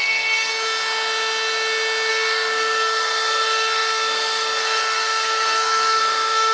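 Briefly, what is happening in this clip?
Handheld electric wood router running steadily at full speed with a high, even whine, its pointed bit cutting a deep groove into the wood as it is pushed along freehand.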